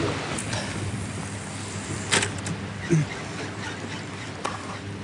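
Popper lure being jerked across the water surface, giving a few sharp pops and splashes, a little under a second apart near the middle, to draw a strike from dorado. A boat's motor hums steadily underneath.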